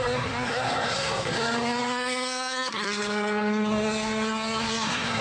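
Rally car engine accelerating hard. Its pitch climbs steadily and drops sharply twice, about one and a half and two and a half seconds in, as it shifts up through the gears.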